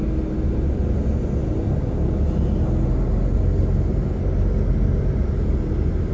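Steady low engine and road rumble inside a moving tour bus. It cuts off abruptly near the end.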